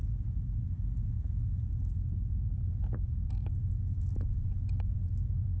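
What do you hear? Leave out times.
Steady low rumble from a fishing kayak under way, with scattered clicks and creaks from the hull and gear.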